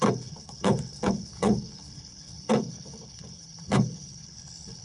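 An armado catfish, held out of the water while the hook is taken from its mouth, gives a series of short croaks, six in about four seconds at uneven spacing. Night insects chirr steadily behind it.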